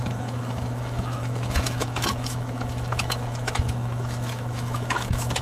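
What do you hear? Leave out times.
Irregular small clicks, taps and knocks of plastic and metal camcorder parts being handled and pried apart during hand disassembly of a Sony DCR-TRV530 Digital8 camcorder, over a steady low hum.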